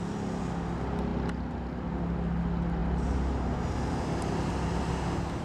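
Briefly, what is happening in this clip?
Steady road traffic noise from a street.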